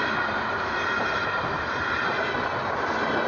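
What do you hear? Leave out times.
Freight train of tank cars rolling past at close range: a steady loud noise of wheels running on the rails, with faint high tones wavering over it.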